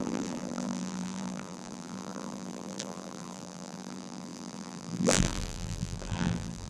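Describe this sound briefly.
Rustling and footsteps through tall grass and brush over a steady high drone of insects, with a faint low hum underneath.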